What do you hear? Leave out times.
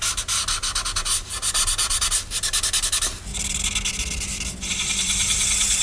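Blending stick rubbing over graphite shading on drawing paper to smudge it.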